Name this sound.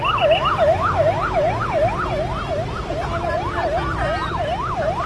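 siren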